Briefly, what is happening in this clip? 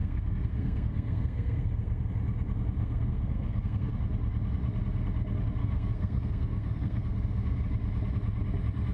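Cruiser motorcycle engine idling steadily with an even low pulse, heard close up from the rider's seat.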